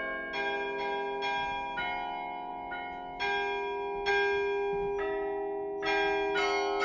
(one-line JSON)
{"title": "Huy, Belgique - Huy carillon", "date": "2010-01-24 10:30:00", "description": "The Huy carillon, a very old Hemony instrument, played by Gauthier Bernard. It's so cold he's playing with mittens.", "latitude": "50.52", "longitude": "5.24", "timezone": "Europe/Brussels"}